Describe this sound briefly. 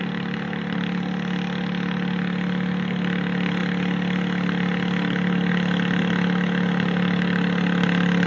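Garden tractor engine running hard under steady load as it pulls a weight-transfer sled, growing steadily louder as it comes closer. Its pitch holds mostly even, wavering a little in the later part of the pull.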